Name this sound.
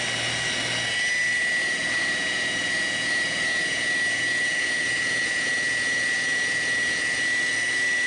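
polisher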